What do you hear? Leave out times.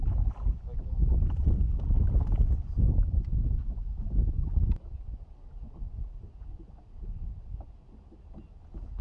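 Wind buffeting the action camera's microphone on an open boat deck.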